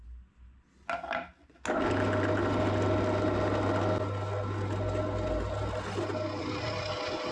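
A small electric power tool, of the kind used on plywood in a workshop, switches on about two seconds in and runs steadily with a low hum. Just before it starts there are two short sharp knocks.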